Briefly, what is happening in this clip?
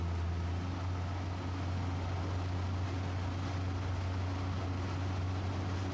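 A boat's engine running steadily under way, a low drone whose pitch shifts slightly a couple of times, with a rush of wind and water noise over it.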